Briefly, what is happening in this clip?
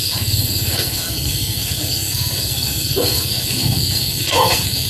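Crickets chirring steadily in a night-time insect chorus, over a low hum.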